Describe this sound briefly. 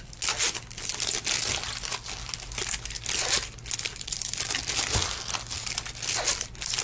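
Trading-card pack wrappers being torn open and crinkled by hand: a busy, irregular run of crinkles and rips.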